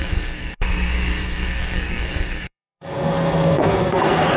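Electrical hum of neon signs switching on, a steady buzz of many tones that cuts out for an instant about a second in and stops abruptly after about two and a half seconds. After a short silence comes a quiet workshop's background noise with two sharp knocks near the end.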